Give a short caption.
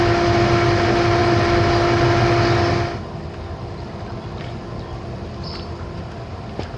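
Hayward pool heater running with a steady hum and a droning tone.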